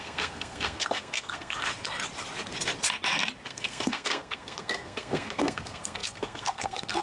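Close-miked crunching of snack chips being chewed: a dense run of sharp crackles and clicks. Near the end, beer is poured from a plastic bottle into a glass mug, with a short run of glugging.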